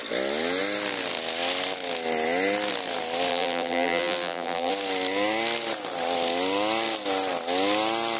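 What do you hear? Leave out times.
Alpina Star 55DP two-stroke gas trimmer idling.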